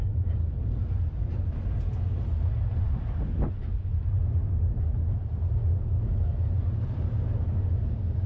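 Open-air tour vehicle driving along at steady speed: continuous low engine and road rumble.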